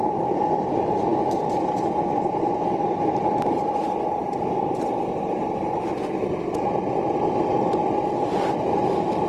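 A machine running steadily, a constant drone with a whine in it, with a few faint scrapes and taps as damp sand is packed by hand around the cans in the mould flask.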